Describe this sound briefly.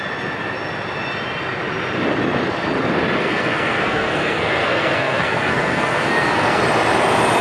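Two EMD GP15-1 diesel locomotives, each with a 12-cylinder EMD 645 engine, working hard under load with a steady engine drone and rail noise.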